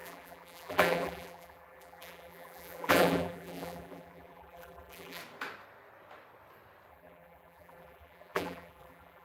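Knocks and bangs from handling a plastic window frame: three loud knocks, about half a second in, about two and a half seconds in and near the end, with a few lighter clicks between.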